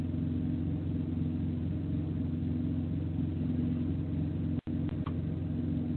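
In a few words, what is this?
truck engine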